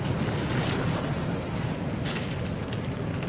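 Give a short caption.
Loud, steady wind noise on the microphone mixed with the sound of the sea.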